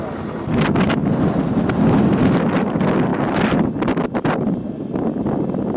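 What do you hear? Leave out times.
Strong wind buffeting the microphone, a rough gusting rumble that swells and eases, with a few brief knocks.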